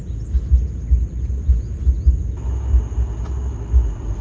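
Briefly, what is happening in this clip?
Outdoor campsite ambience: wind buffeting the microphone in irregular low gusts, over a steady high-pitched insect drone.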